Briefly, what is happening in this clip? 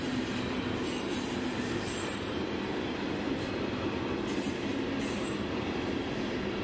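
A freight train of coal hopper cars rolling past, a steady rumble of steel wheels on rail.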